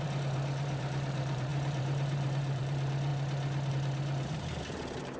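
Ford 800 tractor's four-cylinder gasoline engine idling steadily, then stopping and running down near the end.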